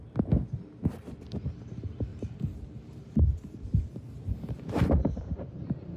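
Irregular dull thumps and knocks with brief rustling, the loudest about three and a half seconds in and a cluster near the end.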